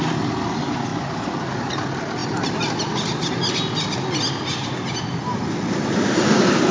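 Steady outdoor background noise like wind on the microphone, with faint high ticks in the middle and a louder swell of noise about six seconds in.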